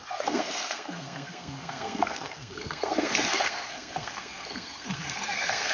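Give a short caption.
Shallow muddy water splashing and sloshing irregularly as people wade through a draining fish pond with hand nets.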